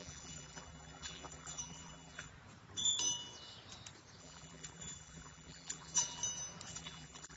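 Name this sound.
hand bell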